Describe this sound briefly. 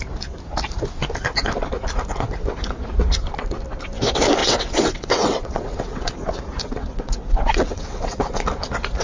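Close-miked eating: wet chewing and lip-smacking on roast pork, with irregular clicks and a few louder bursts as the meat is torn apart in plastic-gloved hands.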